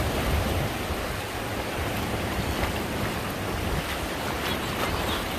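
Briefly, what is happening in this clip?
Small surf breaking and washing up a sandy shore in a steady hiss, with wind buffeting the microphone as a low rumble.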